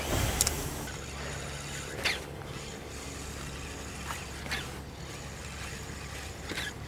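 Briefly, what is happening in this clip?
Spinning reel being cranked to bring in a hooked striped bass, under a steady low rumble.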